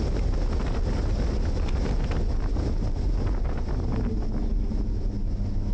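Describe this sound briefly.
BMW track car's engine heard from inside the cabin while lapping, under heavy road and wind noise. Its pitch climbs steadily in gear and drops back several times at shifts and braking.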